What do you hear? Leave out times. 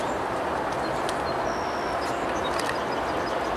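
Outdoor ambience.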